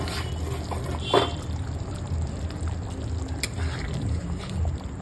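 Water being poured, over a steady low hum, with a few sharp knocks and clatters; the loudest is a quick pair of knocks near the end.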